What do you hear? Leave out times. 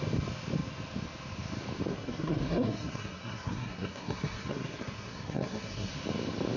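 Airliner taking off at takeoff power: a steady engine noise with a faint whine and irregular low crackle throughout.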